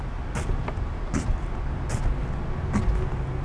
chōzubachi, garden of tomoe, kyoto - water drops, slippers on wooden floor
zen gardens sonority, veranda, steps